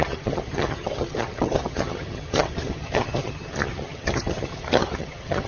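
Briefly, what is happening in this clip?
Footsteps on a gravel path at a steady walking pace.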